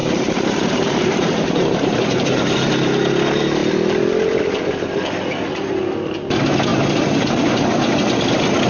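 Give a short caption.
Old Jawa and ČZ motorcycles riding past one after another, their engines running.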